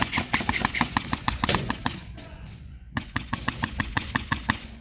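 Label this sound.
airsoft gun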